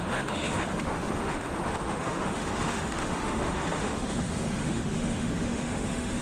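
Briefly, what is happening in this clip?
Wind rushing over the microphone of a phone filming from a moving motorbike, mixed with the engine and road and traffic noise.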